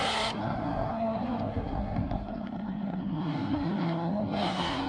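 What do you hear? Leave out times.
Sports-car engines at full throttle on a racetrack. Their pitch climbs through each gear and drops at each shift or lift.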